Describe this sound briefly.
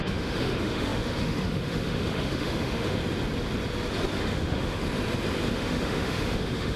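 Small motorcycle cruising at a steady speed, its engine note holding even under a constant rush of wind and road noise.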